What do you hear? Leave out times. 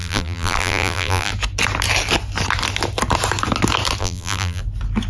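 Wrappers of bar soaps being torn open and peeled off by hand.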